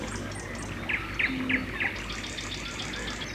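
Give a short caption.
Several birds chirping and trilling in overlapping calls, a forest ambience: short sharp chirps mixed with fast high trills.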